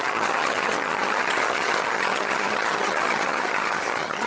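Applause, many hands clapping, fading down near the end.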